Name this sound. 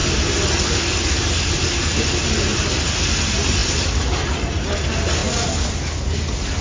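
water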